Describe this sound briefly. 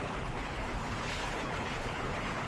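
Heavy rain pouring down in a steady, loud rush, with standing floodwater being swished along a floor by a broom.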